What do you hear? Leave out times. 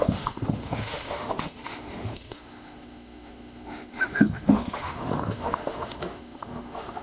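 Boston terrier playing with a tennis ball and a rubber squeaky toy on a carpet: irregular scuffling, pawing and mouthing of the toys, with short dog vocal sounds mixed in.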